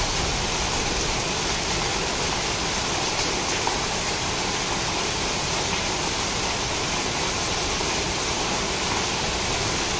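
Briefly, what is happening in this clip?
Heavy rain pouring steadily onto foliage and standing floodwater, an even, unbroken rush of noise.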